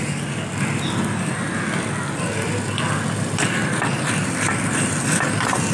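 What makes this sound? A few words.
spoon on pot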